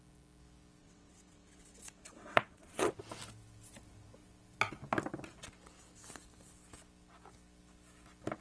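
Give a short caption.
Paper and cardstock craft pieces being handled and pressed down on a work table.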